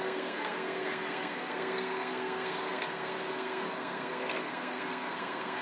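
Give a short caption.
Steady hum of a paper-web feeding machine running, several tones held even, with a few faint clicks.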